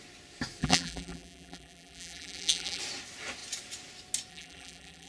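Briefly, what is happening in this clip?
Scattered small metallic clicks, taps and short scrapes of hand work on a lathe saddle, as a felt bed wiper is pressed into place and its small steel retaining plate is handled, with a faint steady tone underneath.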